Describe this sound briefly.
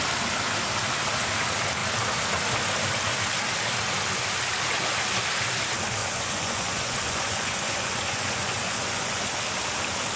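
Muddy water pouring in thin streams over the edge of a dug earth pit and splashing into the pooled water below: a steady rush of falling water.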